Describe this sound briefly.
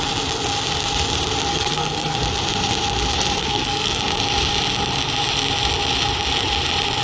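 Stick (SMAW) welding arc burning a 7018 electrode at about 90 amps: a steady, even crackle and sizzle as the cap pass on a steel fillet joint is laid. A faint steady tone runs underneath.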